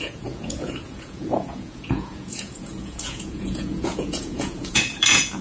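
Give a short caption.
Tableware clatter while eating: wooden chopsticks and fingers knocking against ceramic bowls.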